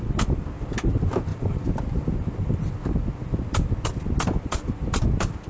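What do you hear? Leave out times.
Pneumatic nail gun firing repeatedly, driving nails through a thin bent plywood strip into the edge of a round plywood form.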